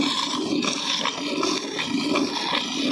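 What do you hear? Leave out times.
Milk being squirted by hand into a metal pot: two streams hit the metal and the frothing milk in a steady, loud rushing hiss.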